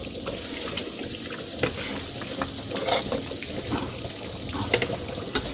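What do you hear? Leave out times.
Beef rendang in coconut milk simmering in a metal pan on the stove, bubbling steadily, while a spatula stirs it with scattered clicks against the pan.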